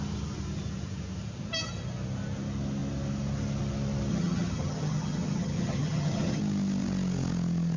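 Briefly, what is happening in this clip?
A motor vehicle engine running, its pitch slowly rising and falling.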